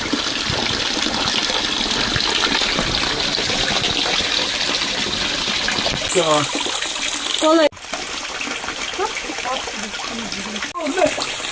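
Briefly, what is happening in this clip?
Spring water trickling steadily from bamboo spouts, falling in thin streams onto stones and into a shallow pool.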